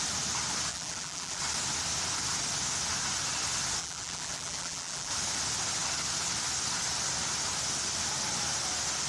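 Bridge deck water curtain fountain: water falling in a sheet, a steady hiss that does not change.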